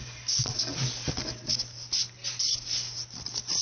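Hairbrush strokes through long hair: a scratchy swish repeated about twice a second.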